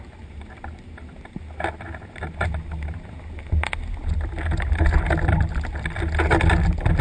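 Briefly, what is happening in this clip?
Underwater sound picked up through a camera housing: a low rumble of moving water with scattered clicks and crackles.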